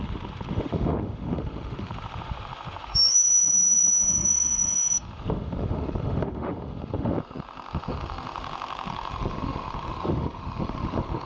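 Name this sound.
steam whistle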